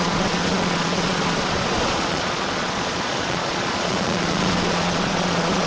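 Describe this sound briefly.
Dense, steady wall of noise from hundreds of sped-up video soundtracks playing on top of one another, blended into a jet-engine-like roar with a loud steady hum.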